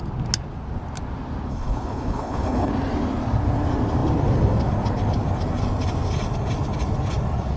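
A few light clicks, then steady rushing air noise from about one and a half seconds in, as glue-lined heat-shrink tubing over soldered wire splices is being heated.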